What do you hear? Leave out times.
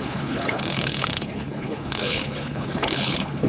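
Mechanical ratcheting and clicking.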